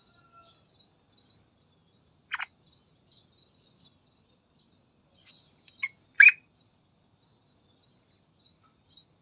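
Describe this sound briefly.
Yellow-vented bulbul (trucukan) calling.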